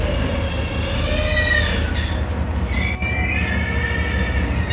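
Steel train wheels squealing in high-pitched screeches that come and go, over the steady low rumble of a diesel locomotive slowly shoving an open freight wagon during shunting.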